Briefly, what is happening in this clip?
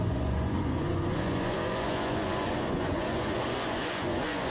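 Dirt late model race car's V8 engine at racing speed, heard from inside the car over loud tyre and wind noise.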